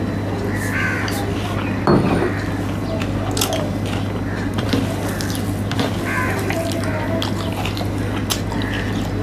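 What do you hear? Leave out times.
Close-up eating sounds: fingers mixing and squeezing rice with mashed potato on a steel plate, with soft chewing and small clicks, over a steady low hum.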